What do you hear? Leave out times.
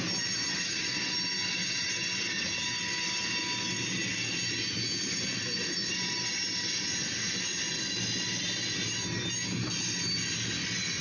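Wheels of a train of covered grain hopper cars squealing as the cars roll past, a steady shrill squeal of several high tones over a low rumble.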